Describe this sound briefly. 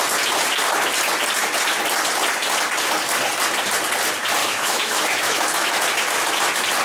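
Audience applauding: dense clapping that breaks out suddenly and keeps up steadily.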